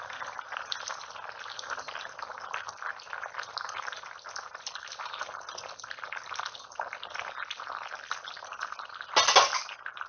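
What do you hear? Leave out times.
Spinach and fish curry simmering in a metal wok over a wood fire, a steady fine bubbling.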